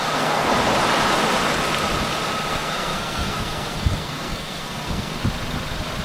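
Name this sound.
wind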